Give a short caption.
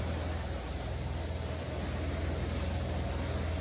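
A ferry's engines running at steady cruising speed, a constant low drone, under the hiss of the churning propeller wash and wake.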